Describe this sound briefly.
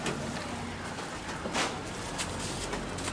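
Low, steady background hum of a street-food stall.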